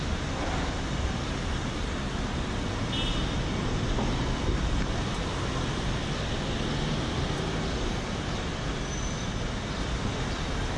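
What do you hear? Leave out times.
City street traffic: a steady roar of cars driving past close by.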